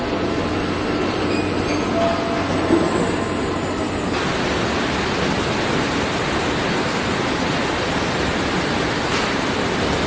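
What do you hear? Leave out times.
Steady, even rushing noise of car-factory machinery and air.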